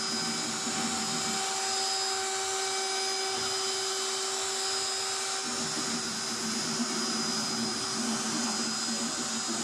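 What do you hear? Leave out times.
DeWalt router spindle on a Samson 510 CNC table running at speed and carving into rigid foam board.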